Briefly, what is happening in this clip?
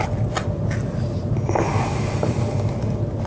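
Knife working through a raw duck at the leg and thigh joint: faint wet clicks and scrapes of blade on meat and bone over a steady room hum.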